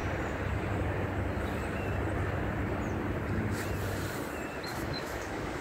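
Outdoor ambience: a steady rushing noise with a low rumble that fades after about four and a half seconds, and a few faint bird chirps.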